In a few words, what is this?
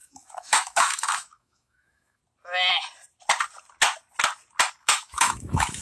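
shriek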